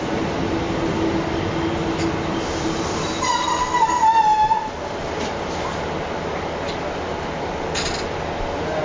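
Diesel multiple-unit passenger train heard from inside its door vestibule as it slows into a station: steady running noise with a low hum and a thin high whine, then a wavering squeal from the wheels about three seconds in. The squeal stops and the noise drops a little past halfway as the train comes to a halt, leaving a steady rumble.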